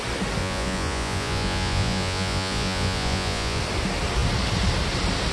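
A waterfall: falling water rushing steadily, a loud, even roar.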